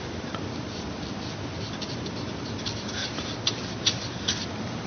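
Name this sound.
paintbrush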